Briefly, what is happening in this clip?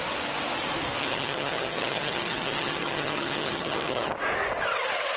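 Fighter jet on a low pass: a loud, steady jet roar.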